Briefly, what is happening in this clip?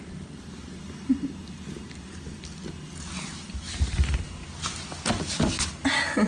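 A cat shifting about in a cardboard box.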